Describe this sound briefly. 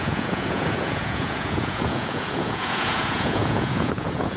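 Floodwater rushing and churning over a submerged road, a steady loud noise.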